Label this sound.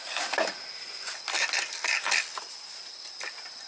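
hand tools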